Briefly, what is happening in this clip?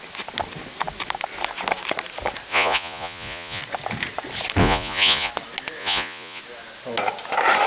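Scattered clicks and knocks of a handheld camera being moved, with steps on a hard floor.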